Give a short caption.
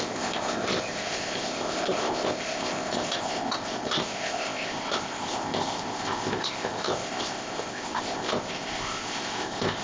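Flat rice noodles sizzling in a hot wok while a metal ladle scrapes and knocks against the wok, with frequent sharp clanks over a steady sizzle.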